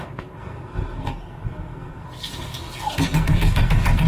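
A bathroom tap starts running about halfway through. From about three seconds in, a disposable razor is knocked rapidly against the side of the sink basin under the running water, to clear shaved stubble out of the blade.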